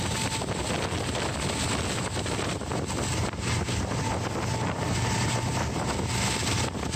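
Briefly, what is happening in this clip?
Inboard ski boat's engine running steadily at towing speed, a low drone, heard from aboard the boat with wind buffeting the microphone.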